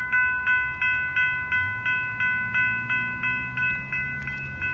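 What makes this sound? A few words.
crossing bell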